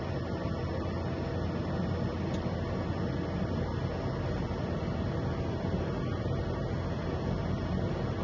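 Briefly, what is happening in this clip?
Cessna 208 Caravan's PT6A turboprop and propeller running steadily, heard from inside the cockpit during the landing rollout and taxi, an even drone with several steady tones.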